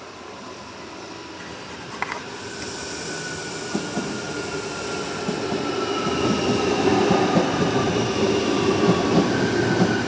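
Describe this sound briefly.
Adelaide Metro 4000-class electric multiple unit approaching and running along the station platform.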